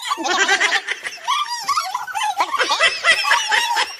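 High-pitched voices laughing and giggling, mixed with excited talk.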